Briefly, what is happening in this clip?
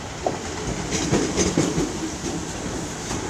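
Electric multiple unit in carmine-and-cream livery passing close by, its wheels clicking irregularly over pointwork and rail joints.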